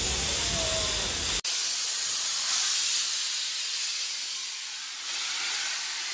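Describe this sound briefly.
Steam locomotive 3801 hissing as it vents steam at the front.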